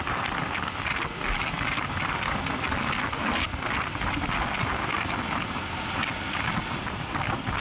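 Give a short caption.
Wind rushing over the microphone mixed with the engine of a Yamaha motorcycle riding at road speed, a steady noise with constant gusty flutter.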